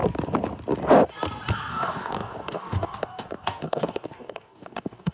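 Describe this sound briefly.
Running footsteps on a gym floor, a quick uneven patter of thumps, with short shouts from children.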